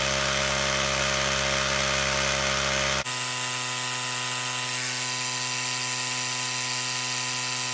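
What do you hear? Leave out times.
Hart battery-powered handheld inflator, a small air compressor, running steadily while it pumps air through its hose into an inflatable pool.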